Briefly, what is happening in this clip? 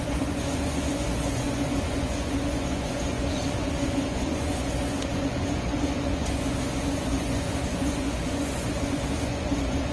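Steady drone of running rooftop HVAC machinery: an even hum with one strong steady tone over a low rumble.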